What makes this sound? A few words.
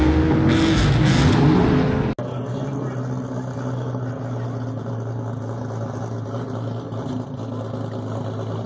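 car engine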